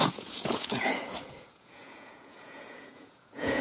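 Short rustling and scraping handling noises in the first second and a half, then a faint lull.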